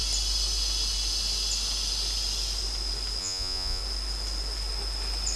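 Forest insects: a steady high-pitched drone, with faint short chirps every second or two and a fainter high hiss that fades out about halfway through, over a low hum.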